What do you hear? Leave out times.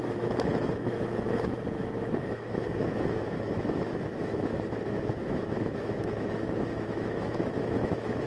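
Motorcycle engine running steadily at cruising speed, heard from a camera mounted on the moving bike, with wind and road rush over the microphone.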